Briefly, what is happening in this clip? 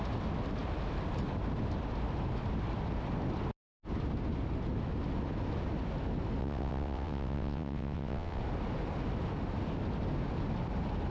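Steady rumbling road noise from a vehicle driving on an unsealed dirt road: tyres on the loose gravel surface mixed with wind.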